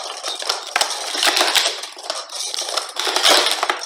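Speed Stacks plastic sport-stacking cups being rapidly stacked up and slid back down on a StackMat: a fast, dense clatter of cups clicking and knocking together.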